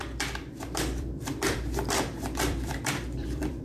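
A deck of tarot cards being shuffled in the hands, a quick, irregular run of soft card clicks, a few a second.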